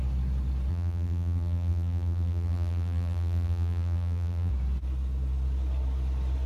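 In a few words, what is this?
boat engine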